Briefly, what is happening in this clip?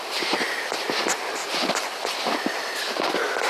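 Footsteps crunching through snow: an uneven run of soft crunches and clicks.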